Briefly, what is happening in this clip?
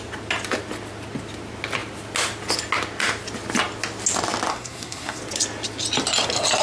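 Scattered light clicks and taps as a small glass spice jar is handled and the plastic blender lid is picked up and fitted onto the blender jar.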